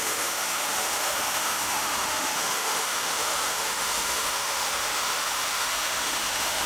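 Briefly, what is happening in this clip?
Pneumatic air nibbler cutting a straight line in sheet steel, a noisy, steady rapid chatter.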